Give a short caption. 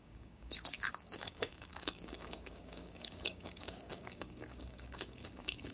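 Close-miked chewing of food with the mouth closed: many short clicks and crackles.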